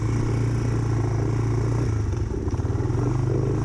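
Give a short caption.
Motorcycle-type engine of a motor trike running steadily, its pitch shifting up and down a little, with a few faint clattering knocks.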